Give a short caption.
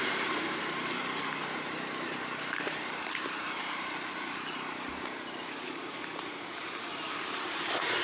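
Two vehicles passing on a wet road, their tyres hissing.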